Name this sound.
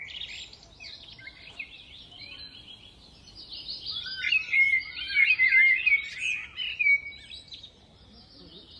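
songbird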